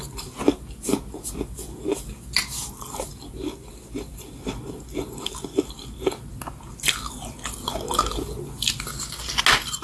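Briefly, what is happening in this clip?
Someone biting and chewing dry, crunchy balls of Georgia White kaolin clay, with sharp irregular crunches.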